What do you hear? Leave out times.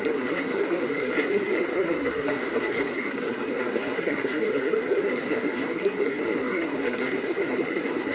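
Rostock delta 3D printer running mid-print: its stepper motors whir steadily as the print head makes quick small moves, with faint ticking.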